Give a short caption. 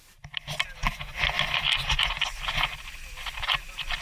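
Car rolling slowly over a wet, potholed gravel and mud road, heard close from outside the car: a steady low road rumble with a dense crackle of tyres on loose stones and mud.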